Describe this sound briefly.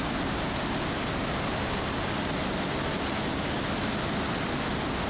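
Airbus AS350 B3e Esquilo helicopter, with its single Arriel 2D turboshaft, running steadily: a constant rotor and engine noise with a thin high whine held over it.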